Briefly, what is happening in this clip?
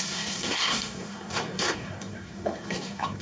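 Rava dosa batter frying on a hot dosa tawa: steady sizzling with scattered crackles and pops.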